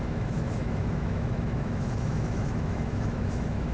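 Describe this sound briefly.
Steady low background rumble, with a few faint scratches of a pen drawing on paper.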